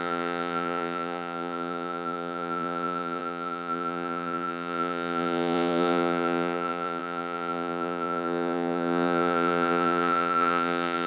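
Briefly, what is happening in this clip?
Jet engine running steadily.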